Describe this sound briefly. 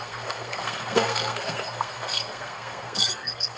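Birds calling in short, irregular chirps over a steady background hiss.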